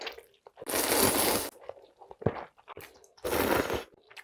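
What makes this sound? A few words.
noodle slurping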